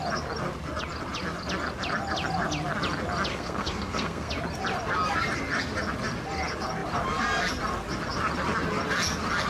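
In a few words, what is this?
duck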